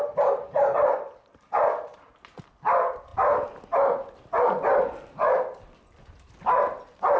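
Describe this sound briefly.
Hunting dogs barking hard and fast in quick runs of sharp barks, with short lulls between the runs, as they hold a wild boar at bay in a rock hollow.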